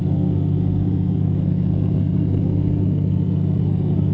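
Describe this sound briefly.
Single-engine floatplane's engine and propeller running steadily, loud and unchanging, heard from inside the cockpit.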